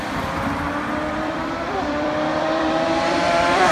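Honda CBR1000RR sport bike's inline-four engine approaching under acceleration, its note rising slowly in pitch and growing steadily louder, with two brief wobbles in pitch.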